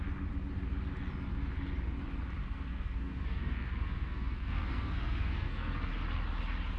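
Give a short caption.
Jet noise from the Avro Vulcan's four Rolls-Royce Olympus turbojets as the delta-wing bomber flies overhead: a continuous deep rumble with steady low droning tones underneath.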